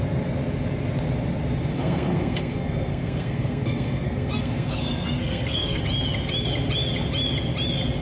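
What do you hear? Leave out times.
Steady low rumble of dry-dock machinery and background noise.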